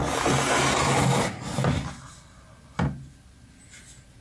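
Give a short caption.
Handling noises.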